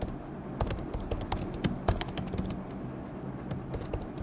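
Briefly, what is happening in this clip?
Typing on a computer keyboard.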